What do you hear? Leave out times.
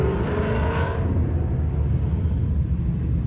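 Ford Mustangs driving past one after another over a steady low engine rumble, with four passes swelling up and fading.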